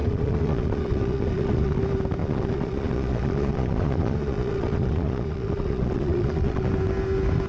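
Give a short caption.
2007 Kawasaki ZX-6R's inline-four engine through an Akrapovic Evolution exhaust, running hard at high revs on track.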